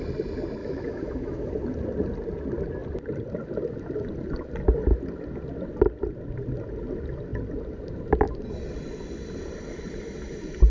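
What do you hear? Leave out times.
Scuba regulator breathing heard underwater: a steady low rumble of exhaust bubbles.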